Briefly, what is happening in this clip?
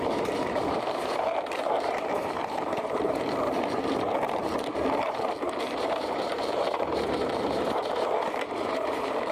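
Plastic wheels of a hand-pushed toy articulated bus rolling along a rough concrete wall top: a steady rolling rumble and rattle.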